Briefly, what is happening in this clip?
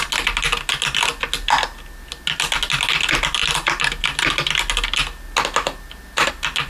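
Typing on a KBDfans Tofu 60% aluminium keyboard with lubed Tealios V2 67g linear switches, an aluminium plate and GMK keycaps.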